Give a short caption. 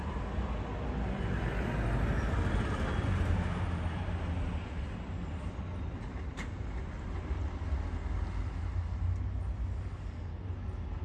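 Wind rumbling on the microphone over steady outdoor background noise.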